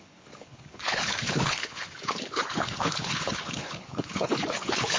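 A small hooked bass thrashing and splashing at the water's surface as it is reeled in close, a fast, irregular run of splashes starting about a second in.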